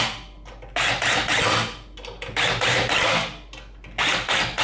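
Cordless driver running bolts into a cast water-pump housing in short runs of about a second each, three of them after a first one ends at the start, as the housing is bolted down onto the engine.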